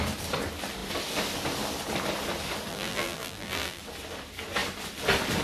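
Bubble wrap and styrofoam packing peanuts rustling and crackling irregularly as a wrapped package is worked up out of a cardboard box.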